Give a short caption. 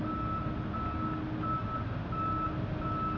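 A truck's backup alarm beeps in an even, steady rhythm.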